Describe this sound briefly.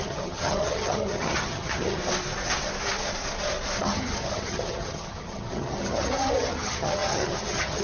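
Whiteboard eraser wiping across a whiteboard in repeated back-and-forth strokes: a faint, rhythmic rubbing hiss as the drawing is cleaned off.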